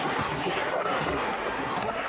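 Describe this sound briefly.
Sea waves and wind buffeting the microphone, a steady rushing noise.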